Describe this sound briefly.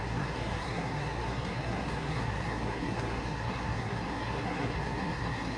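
Heavy diesel truck engines idling steadily.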